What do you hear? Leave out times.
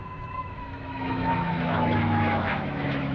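P-51 Mustang's Merlin V-12 engine and propeller running through a pull-up.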